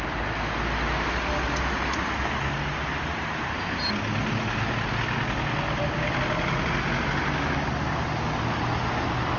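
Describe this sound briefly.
Steady city street traffic noise: cars and buses, trolleybuses among them, driving past, with a low engine hum beneath.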